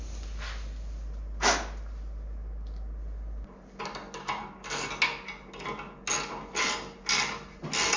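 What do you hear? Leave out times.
Electric drill drilling a hole in a motorcycle frame for the side-stand mount.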